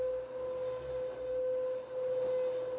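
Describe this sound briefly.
Vacuum cleaner running with a steady whine, its loudness swelling and dipping.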